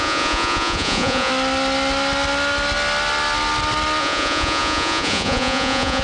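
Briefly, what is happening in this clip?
Legends race car's Yamaha four-cylinder motorcycle engine at full throttle, heard from inside the cockpit, its pitch climbing through the gears with quick upshifts.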